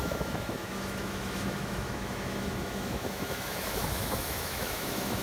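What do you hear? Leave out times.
Ski boat's engine running steadily at towing speed, with wind buffeting the microphone and the rush of water from the wake.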